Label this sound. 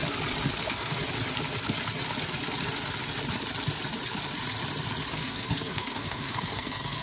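stream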